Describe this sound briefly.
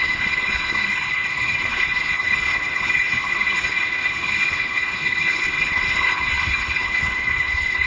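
Helicopter noise heard from inside the cabin: a loud, steady engine and rotor din with a high, steady whine.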